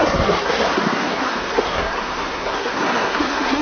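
Steady rush of fast river current over a riffle.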